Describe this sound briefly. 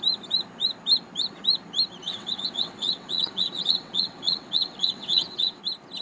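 Newly hatched chicken chick peeping.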